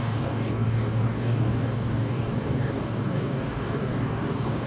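Motorboat engine running at a steady low hum, under a constant hiss of wind and water.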